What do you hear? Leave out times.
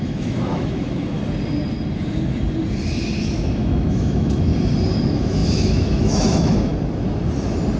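MTR M-train metro train running into the station along the platform.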